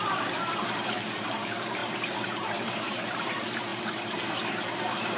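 Water trickling steadily in a live seafood tank, over a steady low hum.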